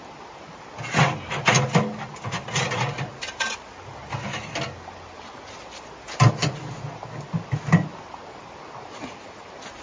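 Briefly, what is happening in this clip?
Sheet-metal camp wood stove being set up by hand: irregular metal clanks, rattles and scrapes as it is tipped.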